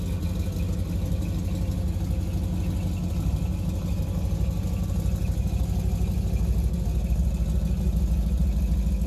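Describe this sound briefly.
A 496 cubic-inch stroker big-block Chevrolet V8 with a big cam, in a 1975 K5 Blazer, running steadily.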